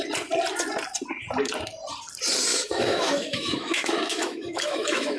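Eating rice and curry by hand: wet chewing, lip smacks and squelching of rice being mixed with the fingers and pushed into the mouth, as a run of short clicks. A brief breathy hiss comes a little before halfway.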